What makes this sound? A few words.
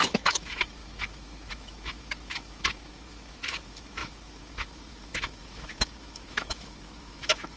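clicks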